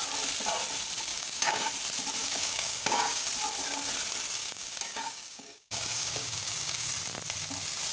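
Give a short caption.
Chopped onions and green chillies sizzling in hot oil in a steel kadai as they are stirred, the spoon scraping and clinking against the pan at irregular intervals.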